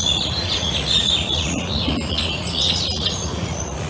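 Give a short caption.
A flock of black birds chirping and calling together in the treetops: many short, overlapping chirps, faint, over a steady low background rumble.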